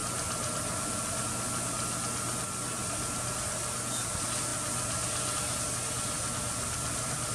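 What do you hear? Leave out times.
Pressure washer running steadily with a constant whine and hum, its jet hissing as it rinses a car's engine bay.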